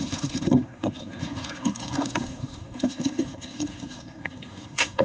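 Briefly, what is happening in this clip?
Hand tools and small metal parts clinking and knocking against an old electric motor's casing as its terminal box and wiring are taken apart by hand. A handful of sharp clicks are spread through, with softer scraping and rustling in between.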